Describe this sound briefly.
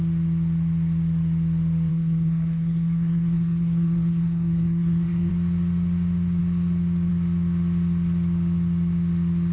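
Microlight trike's engine and pusher propeller droning steadily in flight.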